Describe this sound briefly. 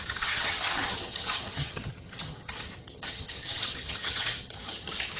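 Foil trading-card pack wrappers crinkling and tearing as they are slit with a pointed tool and pulled open, in irregular bursts of rustling.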